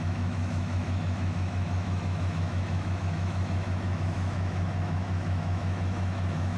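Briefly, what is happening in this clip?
Diesel tractor engines and a Pik Rite 290 tomato harvester running together in a steady, loud drone as the machines work through the field.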